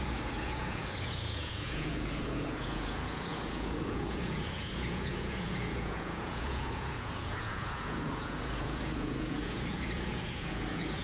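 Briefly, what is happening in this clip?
Rental go-kart engine running at speed, its pitch rising and falling as the kart accelerates out of and slows into corners.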